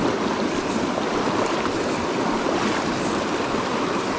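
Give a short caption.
Shallow rocky stream running steadily over a small riffle, with a few faint clicks.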